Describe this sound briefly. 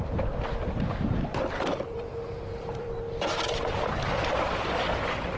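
Seawater sloshing and lapping among concrete tetrapod blocks, with wind on the microphone.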